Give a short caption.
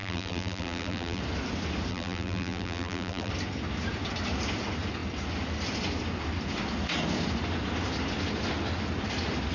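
Railway ballast hopper wagons rolling slowly along the track in a steady rumble. A few sharp metallic clanks from wheels and couplings stand out.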